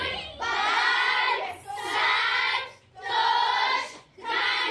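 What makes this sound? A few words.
children's choir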